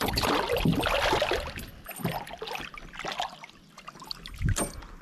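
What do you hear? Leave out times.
Water splashing and dripping as a hooked smallmouth bass is grabbed by hand at the surface beside the boat and lifted out.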